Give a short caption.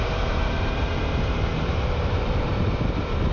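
Suzuki V-Strom 650 XT's 645 cc V-twin engine running on the move, its note rising and falling a few times, over a steady low rush of wind and road noise.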